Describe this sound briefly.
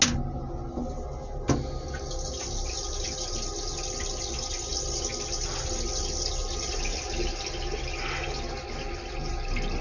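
Train toilet flushing: a few sharp clicks.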